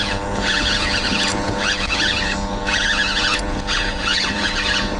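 Boat motor running with a steady, even drone, with patches of hiss coming and going over it.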